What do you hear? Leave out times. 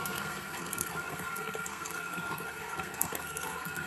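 Bathroom sink faucet running a thin, steady stream of water into the basin, faint.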